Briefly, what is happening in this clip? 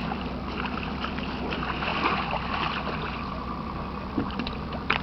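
Boat motor running with a steady low hum under a wash of water and wind noise, with a few faint knocks.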